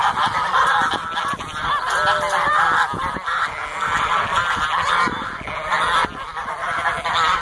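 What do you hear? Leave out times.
A flock of domestic geese honking continuously, many overlapping calls at once: the adult flock's excited frenzy on taking in a brood of newly introduced goslings.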